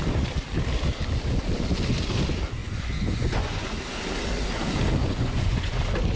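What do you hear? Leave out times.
Wind buffeting an action camera's microphone while a mountain bike is ridden down a dirt forest trail, with a steady low rumble from the ride.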